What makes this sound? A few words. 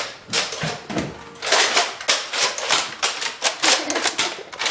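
toy blaster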